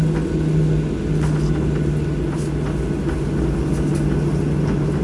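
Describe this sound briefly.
Cabin noise of a jet airliner on its landing rollout: a loud, steady rumble of the wheels on the runway and the jet engines, with a steady low hum from the engines.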